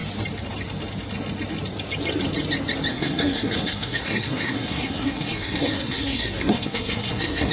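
Swiftlets twittering: quick, rapidly repeated trains of high chirps, the call sound that swiftlet houses use to draw the birds in, over a low steady rumble.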